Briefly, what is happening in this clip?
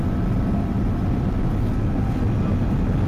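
Cabin noise of an Airbus A330-200 landing, heard from a seat beside the wing engine: a loud, steady low roar of jet engine and rushing air, with a faint thin whine above it.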